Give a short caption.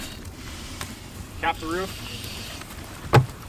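Fire burning in a small plywood fire-behaviour prop, with a steady low rumble and hiss.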